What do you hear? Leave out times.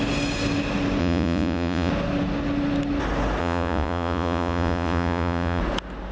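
TGV high-speed train rolling slowly over station points.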